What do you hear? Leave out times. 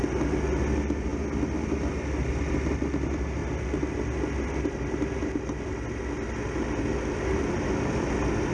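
Triumph Tiger Explorer XRx motorcycle's three-cylinder engine running under way, heard from the bike with a steady rush of noise.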